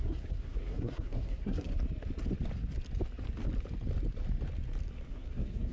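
Wind buffeting the microphone on a mountain bike during a fast dirt-trail descent, with a constant low rumble and frequent short rattles and knocks from the bike as its tyres go over the bumpy trail.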